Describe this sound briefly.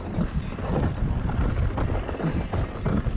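Mountain bike running fast down a rough downhill trail: a steady wind rumble on the microphone, with the bike clattering over bumps and its tyres rolling on loose ground.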